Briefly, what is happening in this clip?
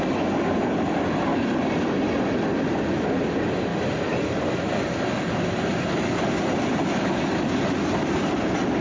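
Freight cars rolling past at close range: tank cars and covered hoppers going by, their steel wheels running on the rails in a loud, steady rumble.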